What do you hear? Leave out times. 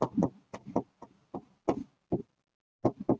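Chalk tapping on a chalkboard while an equation is written.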